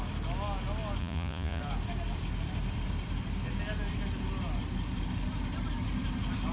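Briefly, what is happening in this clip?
Several classic and sports cars' engines running at low revs as they pull away.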